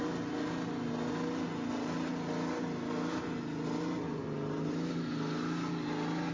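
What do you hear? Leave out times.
Lifted Ram heavy-duty pickup's engine held at high revs through a burnout, the rear tires spinning and smoking on the pavement.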